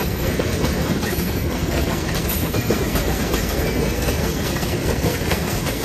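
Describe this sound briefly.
Freight cars, covered and open hoppers, rolling past with a steady rumble and wheel clatter.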